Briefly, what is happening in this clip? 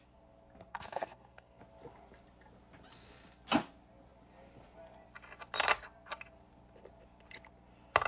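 Small handling noises on a metal workbench.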